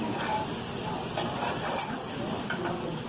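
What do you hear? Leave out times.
Metal cutlery clicking and scraping against a plate several times as food is cut and picked up, over a low murmur of diners' voices.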